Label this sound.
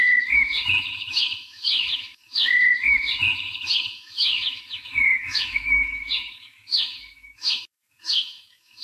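outro soundtrack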